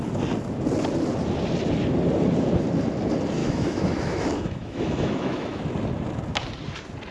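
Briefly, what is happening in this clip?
Wind buffeting the microphone of a camera carried by a moving snowboarder, with the scrape of snowboard edges on packed snow.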